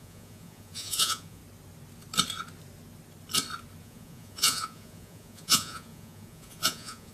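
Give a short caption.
Kitchen knife slicing a red chilli into strips on a wooden chopping board.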